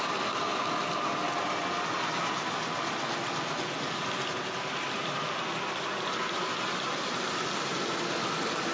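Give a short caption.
Model railway train running on the layout: the small electric motor of the locomotive hums and the wheels of its tank wagons run over the track.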